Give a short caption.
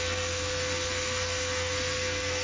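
Media blasting cabinet running: a steady hiss of the blast nozzle and air over a low hum.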